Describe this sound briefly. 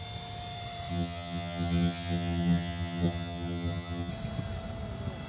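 450-size electric RC helicopter in flight.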